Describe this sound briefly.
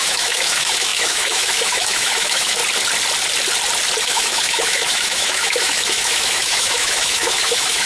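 Small forest creek trickling and splashing over a little cascade, a steady babble of running water.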